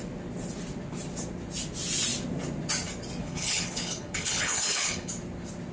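Spoon and cutlery being picked out and handled: scattered light clicks and clatters, the busiest cluster about four and a half seconds in.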